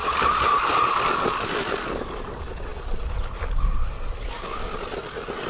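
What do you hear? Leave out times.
WLToys 144001 electric RC buggy driven hard over loose dirt and gravel.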